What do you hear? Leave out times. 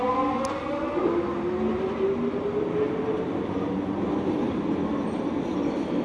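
A SkyTrain linear-induction-motor train accelerating.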